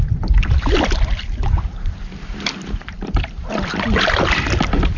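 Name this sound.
fish splashing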